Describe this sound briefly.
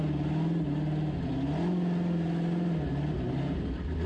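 Ultra4 off-road race car's engine heard from inside the cockpit, revving up and down again and again as the car works slowly along a rough trail.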